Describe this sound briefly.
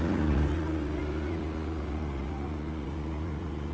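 Mahindra B 275 DI tractor's three-cylinder diesel engine running under load as the tractor works through deep mud.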